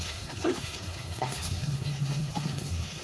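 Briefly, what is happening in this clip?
Wooden spatula scraping and knocking against a non-stick frying pan as egg is broken up and stirred, about half a dozen irregular knocks over a faint frying sizzle and a steady low hum.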